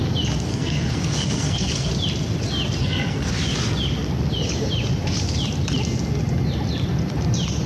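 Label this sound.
animal call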